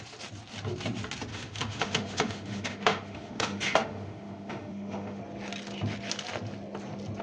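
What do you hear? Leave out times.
Serrated bread knife sawing through a crisp, oven-baked lavash roll on a metal baking tray: quick runs of crackly, rasping strokes.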